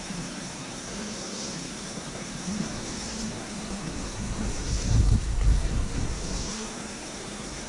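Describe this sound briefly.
A flywheel puller being threaded by hand onto an outboard motor's flywheel.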